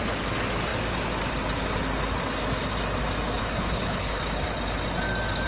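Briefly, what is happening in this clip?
Motor coach bus running as it pulls slowly away, a steady low engine rumble under even outdoor noise.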